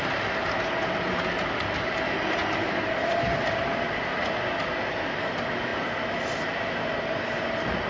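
O gauge model trains running on a large layout: a steady mix of wheel and motor running noise with a faint held whine.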